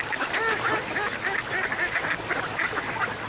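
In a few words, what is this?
duck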